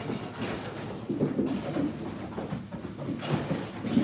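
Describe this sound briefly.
A litter of bulldog puppies scrambling and play-fighting on a plywood floor: a constant clatter of claws and paws on the bare wood, full of quick clicks and knocks.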